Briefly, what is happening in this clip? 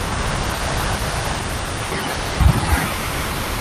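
Steady hiss of microphone noise on an online call, broken by a few short, low, muffled thumps, like bumps or breath on the microphone.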